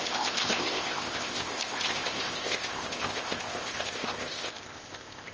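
Zebra hooves splashing and sloshing through shallow, muddy water: a busy, irregular patter of small splashes that drops away about four and a half seconds in.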